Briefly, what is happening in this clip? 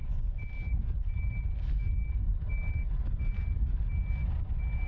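Scania route bus reversing.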